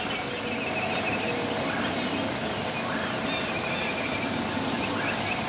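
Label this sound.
turkey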